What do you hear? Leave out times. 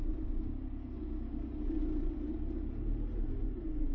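John Deere tractor engine running steadily, heard from inside the cab while the front loader works, its pitch rising and falling a little under load.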